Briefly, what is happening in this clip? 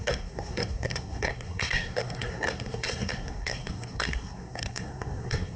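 Knife cutting and picking at the tight plastic shrink-wrap on a pack of playing cards, in a string of sharp, irregular clicks and crackles.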